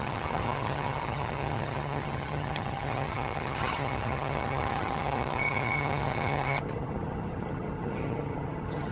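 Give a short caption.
A JR Shikoku 1000-type diesel railcar idling at a platform: a steady, loud low engine hum.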